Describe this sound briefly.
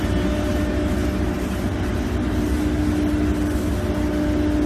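Steady hum of running workshop machinery, with one constant low tone over an even mechanical noise.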